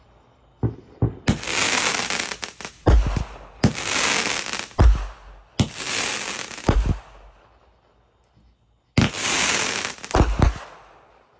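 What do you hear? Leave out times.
Aerial fireworks going off in a series of about six bursts.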